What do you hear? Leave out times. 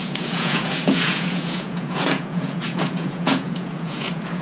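Cardboard boxes being handled on a counter: rustling and scraping with several light knocks as a plastic-wrapped product box is lifted out of its shipping carton and set down.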